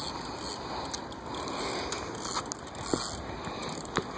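Spinning reel being worked while playing a hooked sturgeon on a bent rod: a steady mechanical scraping, with a few sharp clicks.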